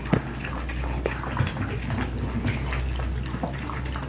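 Toy poodle feeding at its bowl: faint, scattered small clicks of mouth and bowl against a low steady room hum.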